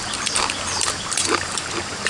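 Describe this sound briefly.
Eating sounds of people eating with their hands: scattered crunches, clicks and small taps from chewing fried quail and picking food off banana leaves and plates.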